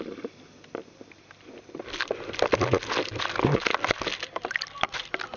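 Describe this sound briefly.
Underwater recording of swimmers in the sea: muffled clicks, knocks and bubbling over a steady low hum.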